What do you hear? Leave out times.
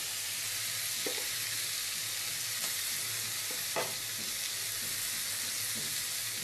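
Fish pieces in onion masala sizzling in a wok while a spatula stirs through them, with sharp knocks now and then as the spatula strikes the pan.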